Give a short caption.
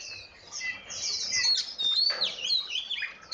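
Several caged songbirds singing and chirping at once, a dense mix of overlapping whistles and chirps.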